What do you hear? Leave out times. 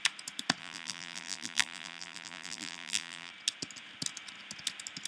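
Typing on a computer keyboard: a run of light, irregular key clicks, some louder than others, over a faint steady hiss.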